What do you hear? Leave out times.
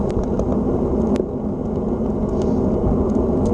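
Steady wind rush and buffeting on a handlebar-mounted camera's microphone while a road bike rolls along a paved path, mixed with the low rumble of its tyres on the asphalt.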